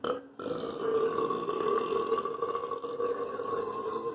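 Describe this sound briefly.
A person belching.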